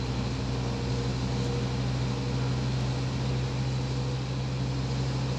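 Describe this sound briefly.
Scania OmniCity bus's engine running with a steady low drone and road noise, heard from inside the passenger saloon.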